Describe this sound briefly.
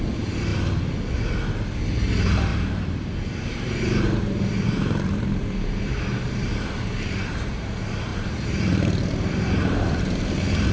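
A steady stream of cruiser and touring motorcycles riding past one after another.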